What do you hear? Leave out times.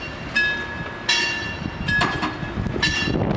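Warning bells of an FS 64-type level crossing ringing.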